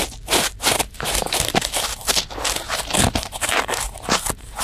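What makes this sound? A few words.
cotton swab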